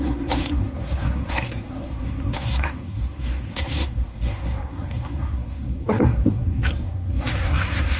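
Light clicks and taps as brown granules are tipped from a small bowl onto batter in a steel bowl. About six seconds in comes one short, louder call that slides down in pitch. Near the end a wire whisk starts swishing through the batter.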